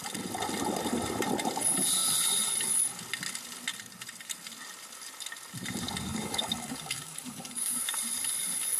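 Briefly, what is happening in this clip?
Scuba diver's breathing through a regulator underwater.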